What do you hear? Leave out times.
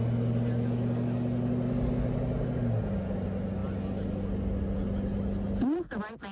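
Lifted Ford Super Duty's Power Stroke diesel running under way.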